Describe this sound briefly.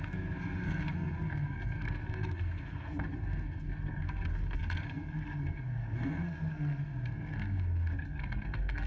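A Peugeot 205 GTi race car's four-cylinder engine heard loud from inside the stripped cabin.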